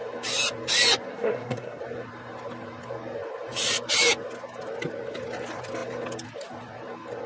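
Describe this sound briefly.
Cordless drill driving self-drilling Spax screws into a pine brace: a series of short whirring bursts.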